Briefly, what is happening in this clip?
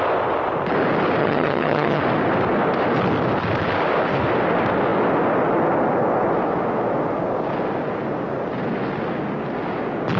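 Heavy naval gunfire and shell explosions in a continuous din of battle, with louder single blasts now and then.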